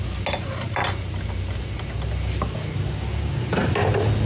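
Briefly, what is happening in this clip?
Scattered clinks of spoons and plates over a low steady hum.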